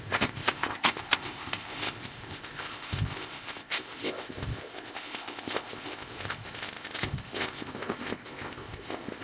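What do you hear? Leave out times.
Plastic parcel wrapping crinkling and rustling as it is pulled open by hand, with many irregular sharp crackles.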